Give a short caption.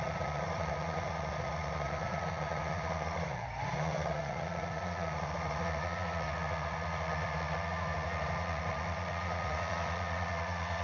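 Quadcopter drone's electric motors and propellers buzzing steadily, heard close up from the camera on board. The pitch drifts as it manoeuvres.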